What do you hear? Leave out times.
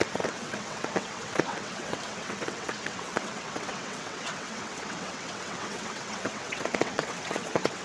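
Monsoon rain falling on standing floodwater and wet ground, a steady hiss dotted with the ticks of single drops.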